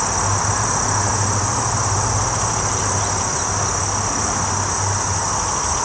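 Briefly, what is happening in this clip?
Steady, unbroken high-pitched chorus of insects calling, with a fainter, lower hiss beneath it.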